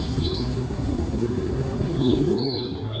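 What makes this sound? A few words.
bird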